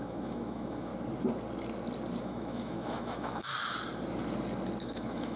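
One sharp snip about three and a half seconds in as fishing pliers' cutters clip through a swimbait head's metal centering pin, with a fainter click from the pliers about a second in.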